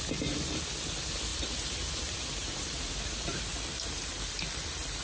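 Tofu frying in hot oil: a steady, dense sizzle that starts abruptly, with a few faint pops about four seconds in.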